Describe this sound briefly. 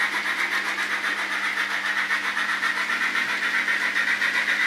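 HO-scale model trains running on the layout's track: a steady, fast rattle of small wheels on the rails over a low hum. It is loudest as a passenger train passes close by.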